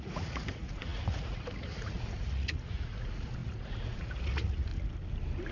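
Water lapping against a kayak hull with wind buffeting the microphone in a low rumble, and a few light sharp clicks, the clearest about two and a half seconds in.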